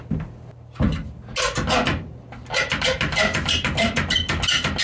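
One-handed bar clamp being fitted onto a pine slat and squeezed tight: a run of sharp ratcheting clicks, about three a second, starting about a second in.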